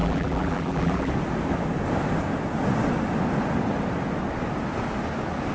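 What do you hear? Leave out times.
Sea waves breaking and washing over shoreline rocks: a steady rushing surf with no pauses, over a low rumble of wind buffeting the microphone.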